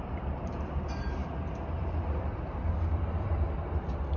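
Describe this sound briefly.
Steady low outdoor rumble of road traffic.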